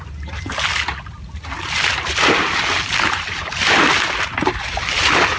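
Muddy pond water being bailed out by hand with a bucket and a bowl: a run of uneven scooping sloshes and pours, growing louder and closer together from about two seconds in.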